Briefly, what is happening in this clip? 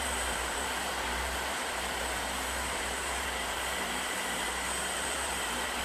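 Quadcopter's brushless electric motors and propellers running steadily, heard from its onboard camera: a constant whine with faint high tones over a rushing noise. A fluttering low wind rumble on the microphone lies beneath it.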